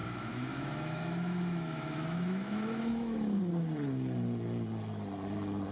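GAZ-63 truck's engine revving under load as it pushes through deep swamp water. The pitch climbs for about three seconds, drops off about a second later and then holds at a lower, steadier speed.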